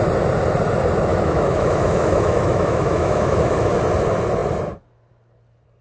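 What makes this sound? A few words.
gas burner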